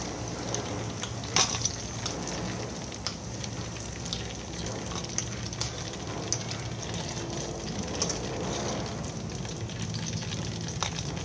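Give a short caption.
Sweet potato fries deep-frying in oil in a metal wok: a steady sizzling hiss, with scattered clicks and scrapes of a wire mesh skimmer and spoon against the wok and colander as the fries are scooped out.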